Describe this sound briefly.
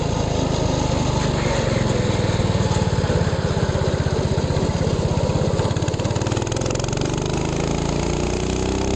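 Minibike engine running as it is ridden, a steady buzzing drone whose pitch falls and rises a few times as the throttle is eased off and opened again.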